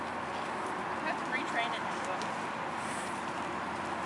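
Steady outdoor background noise at an even level, with a faint distant voice briefly a little over a second in.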